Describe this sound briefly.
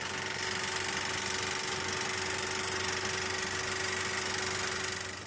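Bauer cinema film projector running: a steady mechanical clatter with a held hum.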